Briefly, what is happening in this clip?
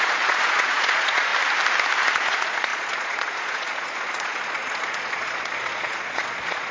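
Large audience applauding.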